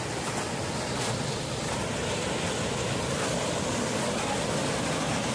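Steady rushing of a mountain waterfall, slowly getting louder, with a few faint footsteps.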